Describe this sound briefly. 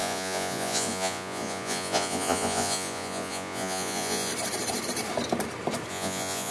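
Wire hand brush scrubbing rust off a Nissan 240SX fuel sending unit's metal tubes and flange: a scratchy scraping in quick strokes, broken by a few sharp knocks.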